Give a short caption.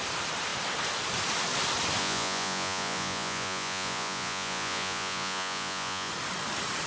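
Ocean surf at the shoreline: small waves breaking and washing up the sand.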